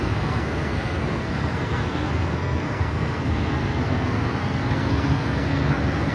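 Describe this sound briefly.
Steady city road traffic: cars running on the adjacent street.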